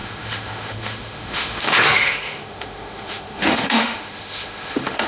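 A refrigerator door being opened, with knocks and rattles from the door and its contents: three sharp sounds, about one and a half, three and a half and four and a half seconds in, the first with a brief clattering ring.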